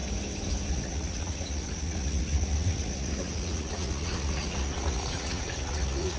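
Water poured and sloshing in a basin: limewater going over cut winter melon pieces to soak them before they are made into jam.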